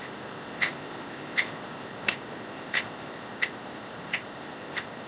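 A faint, regular ticking, about three ticks every two seconds, over near silence.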